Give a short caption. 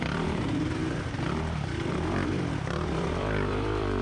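Off-road trail motorcycle engine running hard, revving up and down over and over.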